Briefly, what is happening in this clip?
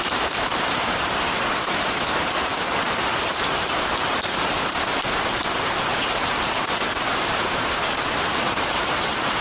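Rain ambience: steady rain falling, with many small, sharp drop ticks scattered through the even hiss.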